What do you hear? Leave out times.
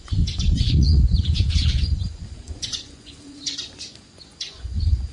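Eurasian tree sparrows chirping, short high chirps scattered throughout, with a few soft low clucks from foraging hens.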